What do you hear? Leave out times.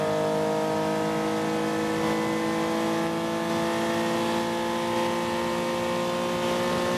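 Air-cooled 2.5-litre flat-six of a 1969 Porsche 911T race car, heard from inside the cockpit at full throttle.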